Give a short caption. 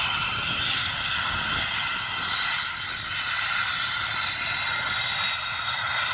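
Sukhoi Su-25 ground attack jet's twin turbojet engines. First a high multi-toned turbine whine that slowly falls in pitch.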